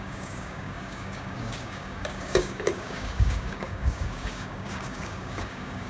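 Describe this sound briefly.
Whole spices being dropped into a stainless steel mixer-grinder jar.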